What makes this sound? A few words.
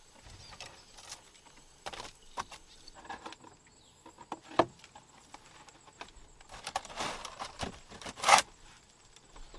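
knife scraping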